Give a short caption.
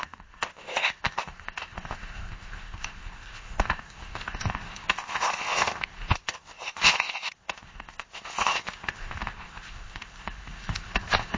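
Mountain bike ridden along a dirt singletrack trail: a steady low rumble of tyres and wind on the microphone, with frequent clicks and rattles from the bike over bumps.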